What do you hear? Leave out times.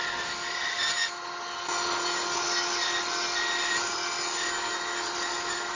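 Band saw running and cutting a curve through a wooden board: a steady machine hum with the noise of the blade in the wood.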